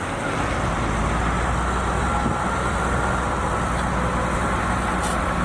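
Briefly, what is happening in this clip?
Heavy diesel engine of earthmoving machinery running steadily.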